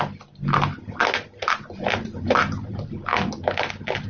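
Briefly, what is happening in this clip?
A person chewing crisp food.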